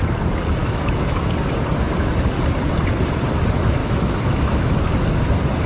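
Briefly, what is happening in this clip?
Steady rush of flowing creek water, with a low rumble of wind on the microphone.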